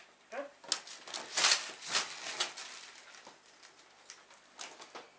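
Clothes and plastic packaging rustling as garments are picked up and unfolded by hand, a run of short crinkly rustles, loudest around one and a half seconds in and quieter after.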